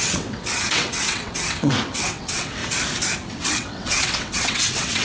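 Aerosol spray-paint can hissing in short, quick bursts, roughly two a second.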